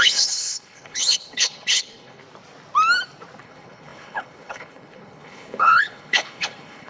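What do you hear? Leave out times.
Infant pig-tailed macaque crying in a rapid series of short, high-pitched squeals and screeches, some rising and falling in pitch, while begging its mother to nurse.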